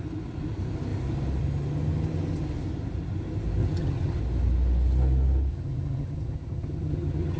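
Car engine and road rumble heard from inside the cabin while driving: a steady low drone that swells to its loudest about three and a half to five and a half seconds in as the car pulls alongside and passes a slower minibus, then eases and rises again near the end.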